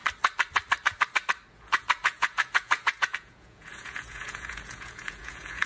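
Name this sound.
candy rattling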